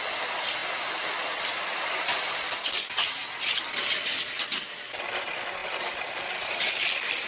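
Motorised booster units on an orange plastic toy car track whirring steadily, with toy cars rattling along the track and through the boosters; the clicks and clatters come thicker from about two seconds in.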